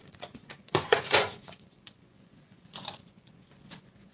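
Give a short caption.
Glimmer paper and a thin metal die being handled.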